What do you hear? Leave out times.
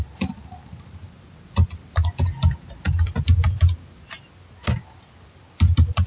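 Typing on a computer keyboard: quick runs of keystrokes, broken by a couple of short pauses.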